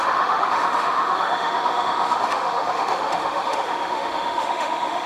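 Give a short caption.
Large-scale garden-railway model train, a steam locomotive with passenger coaches, running past on the track. The wheels rattle and click over the rail joints, and the sound fades steadily as the train moves away.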